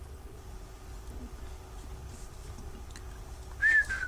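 Pilot FriXion gel pen drawing lines on sketchbook paper, faint over a low steady room hum. Right at the end a short, louder whistle-like note that falls in pitch.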